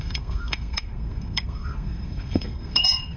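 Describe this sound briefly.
Pliers and the pinion lock ring clicking and clinking against the steel shaft of a truck starter motor drive as the lock is fitted.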